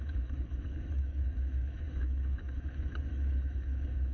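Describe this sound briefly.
Wind buffeting the microphone of a camera on a moving bicycle: a loud, steady low rumble with a fainter hiss of road noise above it.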